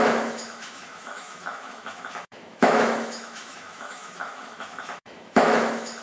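An egg bursting on a hot iron pan over a gas flame: a sudden sharp pop that fades away over a second or so, heard three times in a row about every three seconds.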